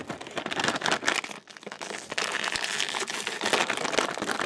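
Plastic wrapper of a Hot Wheels Mystery Models blind bag crinkling and crackling as hands pull it open, with a brief lull about one and a half seconds in and steadier crinkling from about halfway.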